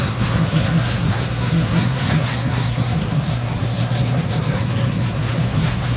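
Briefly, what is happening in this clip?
A damp wipe with saddle soap rubbed in circles over a handbag's coated canvas, a run of faint, irregular swishing strokes, over a steady low hum.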